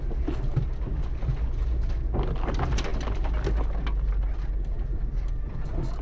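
A 4x4 driving slowly over a rough, stony track: a steady low rumble with frequent knocks and clatters as it rides over the ruts and stones.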